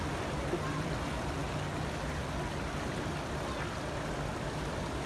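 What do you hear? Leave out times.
Water trickling and splashing in a stepped stone fountain pool: a steady wash of noise with a steady low rumble beneath it.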